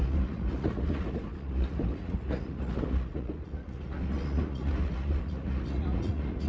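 Wildlife Express Train rolling along the track, heard from a passenger car: a steady low rumble of the cars with frequent clicks from the wheels and running gear.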